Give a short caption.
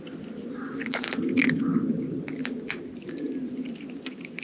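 Cat eating dry kibble, crunching and chewing.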